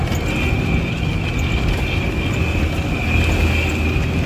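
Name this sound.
bus engine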